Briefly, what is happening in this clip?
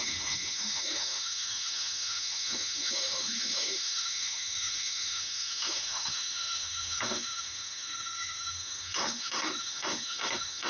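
Luchi deep-frying in hot oil in a pan, a steady sizzle.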